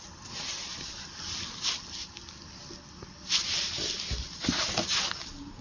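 Paper postcards being handled on a linen cloth: faint rustling and sliding of card in several short bursts, the loudest about three and a half seconds in.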